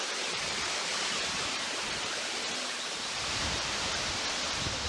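Steady rushing outdoor wind noise, with low gusts buffeting the microphone from a little past halfway through.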